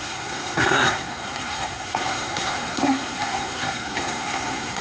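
Squid, shrimp, pork and fish balls sizzling in a frying pan while wooden chopsticks stir them, with light scrapes and taps against the pan and one louder burst about a second in.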